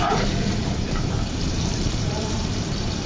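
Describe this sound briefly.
Hot oil sizzling faintly in a kadhai while fried almonds are scooped out with a perforated steel skimmer.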